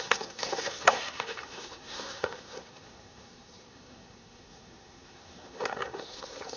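Crinkling and rustling from handling a small leather pouch in lace gloves. It comes in two spells: a longer one at the start and a shorter one about five and a half seconds in, with near quiet between.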